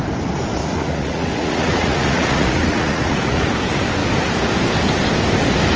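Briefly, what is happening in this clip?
Ocean surf breaking on a sandy beach and washing up the shore, a steady rush that rises and falls as each wave comes in.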